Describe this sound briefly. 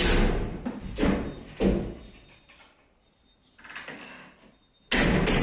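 Laminated wardrobe cabinet doors being swung open and shut.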